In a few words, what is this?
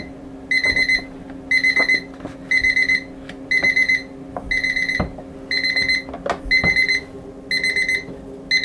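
timer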